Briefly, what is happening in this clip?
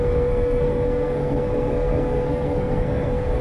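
Electric mountain bike with a Bosch drive rolling along asphalt: a steady hum from the bike that drifts slowly in pitch with speed, over a low rumble of wind on the microphone.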